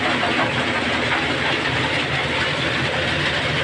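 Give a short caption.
Stone crusher plant machinery running: a loud, steady mechanical din with a low hum underneath, unbroken throughout.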